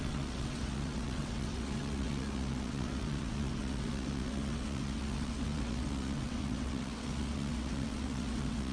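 Motorboat engine running steadily while towing wake surfers, a low hum with an even throb about twice a second, over a rush of churning water.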